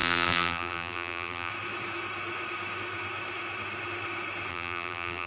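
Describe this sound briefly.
Lewis button-sewing machine test-running just after repair of its button device.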